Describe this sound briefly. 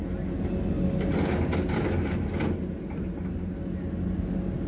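Heavy construction machinery's diesel engine running steadily.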